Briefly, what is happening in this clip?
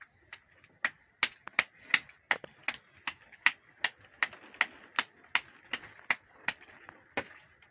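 Hands patting a ball of dough flat for a flatbread.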